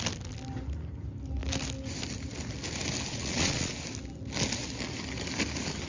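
Clear plastic bags holding folded clothes crinkling and rustling as they are handled, in irregular bursts.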